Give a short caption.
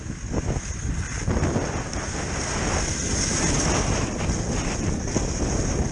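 Wind buffeting the microphone during a kiteski run, a dense fluctuating low rumble.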